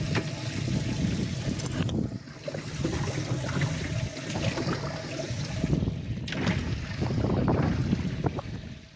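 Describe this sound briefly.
Water sloshing and trickling in a bass boat's livewell, with a faint steady hum under it.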